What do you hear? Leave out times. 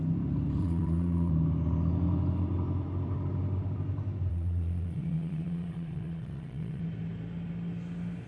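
Motor vehicles passing on a road.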